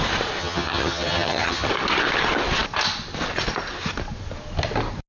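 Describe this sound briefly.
A backpack being handled and packed: fabric rustling and scraping, with scattered knocks as gear and the bag meet the wooden floor.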